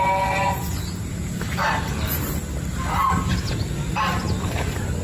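Domestic waterfowl calling: one longer call at the start, then four short calls about a second apart.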